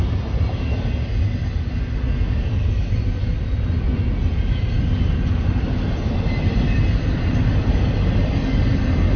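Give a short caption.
Double-stack intermodal container train rolling past at close range: a steady, loud rumble of the well cars' wheels on the rails.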